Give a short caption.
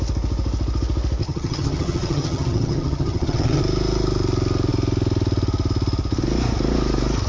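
Off-road dirt bike engine running under load on a rough trail, its revs rising and falling continually with the throttle. A few short knocks come from the bike over rough ground.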